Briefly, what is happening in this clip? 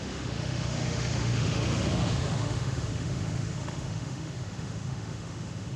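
A motor vehicle passing by.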